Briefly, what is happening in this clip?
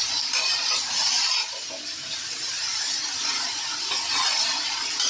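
Metal spatula stirring and scraping chopped sponge gourd in a metal kadai, knocking against the pan at irregular intervals, over a light sizzle of onions and turmeric frying in oil.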